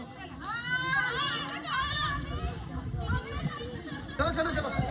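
High-pitched children's voices calling and chattering in the background, in two stretches, over low, steady outdoor noise.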